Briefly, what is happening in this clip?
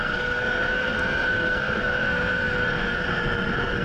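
600cc micro sprint car's motorcycle engine heard from on board.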